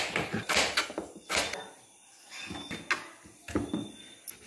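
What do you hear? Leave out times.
Kitchen knife slicing raw potato and eggplant on a plastic cutting board: irregular knocks as the blade comes down onto the board.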